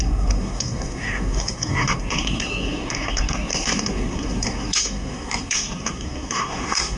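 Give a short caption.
Irregular light clicks and taps of hard plastic as the pickup rollers and gear of an Epson DS-1630 scanner's document feeder are handled and snapped into its plastic housing.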